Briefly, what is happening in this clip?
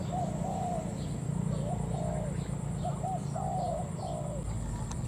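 Spotted dove cooing in repeated phrases of short, arched notes, over a steady low rumble and a thin, steady high whine.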